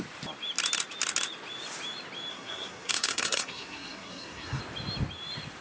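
Osprey fledgling begging for food: a run of short, high chirps repeated about three times a second. Two short bursts of rapid clicking cut in, and a few low thumps come near the end.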